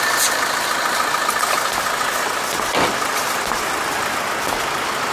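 A car door shuts once with a sharp thump about two and a half seconds in, over a faint steady background hiss, followed by a few faint ticks.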